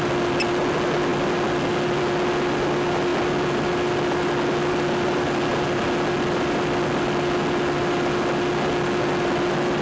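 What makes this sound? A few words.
drone motors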